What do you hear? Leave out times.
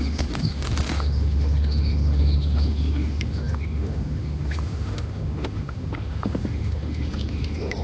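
Small birds chirping and twittering throughout, with a few brief water splashes as a mute swan dabbles its bill, over a low steady rumble.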